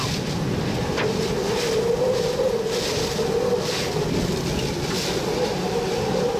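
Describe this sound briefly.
Hurricane wind and driving rain: a dense, loud rushing noise with a wavering howl.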